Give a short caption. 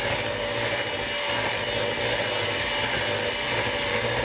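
Electric hand mixer running steadily, its twin beaters churning thick butter cookie dough in a stainless steel bowl.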